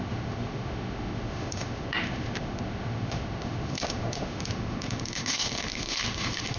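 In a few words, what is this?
pack wrapper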